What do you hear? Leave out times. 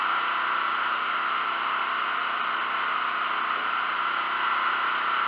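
Sportsman 4000-watt propane generator's four-stroke engine running steadily with a fan plugged in as its load.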